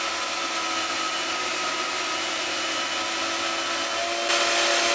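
Bauer portable bandsaw running and cutting through a small piece of 5/16-inch steel key stock: a steady motor whine with the blade rasping through the metal. It gets louder about four and a half seconds in.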